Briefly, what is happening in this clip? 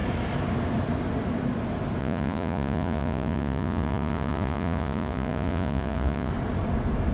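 Steady low drone of ship engines and harbour machinery across the water, with a faint steady whine.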